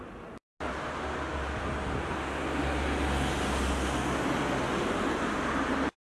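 Street traffic noise with a motor vehicle's engine running low and steady. The sound drops out briefly just under a second in, comes back louder, and cuts off abruptly near the end.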